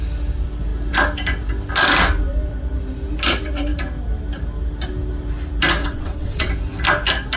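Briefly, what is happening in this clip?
Irregular small metallic clicks and ticks as a new steering tie rod end is turned round and round onto its threaded rod, with a few louder knocks among them.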